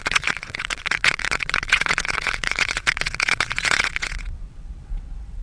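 Heavy rain falling, a dense crackle of drops striking close to the microphone. It cuts off abruptly about four seconds in, leaving a faint low rumble.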